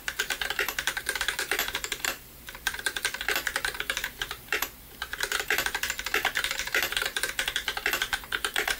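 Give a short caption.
Typing on an Idobao ID80 mechanical keyboard fitted with Everglide Oreo linear switches (Cherry top housings, lubed with Tribosys 3203) and NK_ x Tai-Hao ABS cubic keycaps: a fast, continuous patter of keystrokes.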